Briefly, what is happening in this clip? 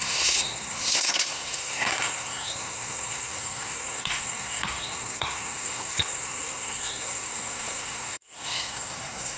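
Insects keep up a steady high-pitched drone throughout.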